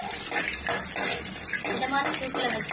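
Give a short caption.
Metal spoon repeatedly scraping and clinking against an aluminium kadai as cashew nuts are stirred and fried in ghee, over a steady sizzle.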